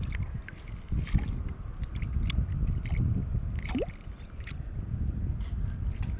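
Shallow seawater sloshing and gurgling as hands work a fishing net underwater to free the catch, with scattered small splashes and clicks over a steady low rumble.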